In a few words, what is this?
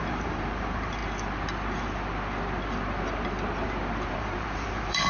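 spoon and bowl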